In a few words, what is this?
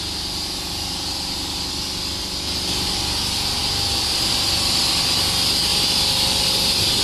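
air leak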